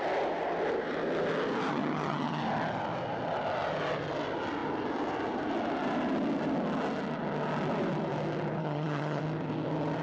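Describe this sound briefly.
F-14 Tomcat's twin jet engines at high power as the fighter climbs away after a simulated landing.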